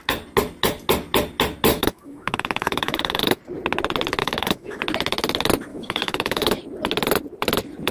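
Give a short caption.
Hand carving chisel cutting into wood in a quick series of short scratchy strokes.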